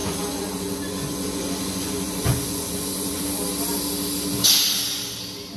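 Plastic extrusion blow-moulding machine running with a steady motor hum, with a single knock about two and a half seconds in. Near the end a loud burst of compressed-air hiss starts suddenly and fades away over about a second.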